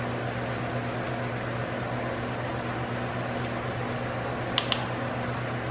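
Steady low hum over a background hiss, with two faint clicks about four and a half seconds in, as of a button being pressed on a handheld gimbal.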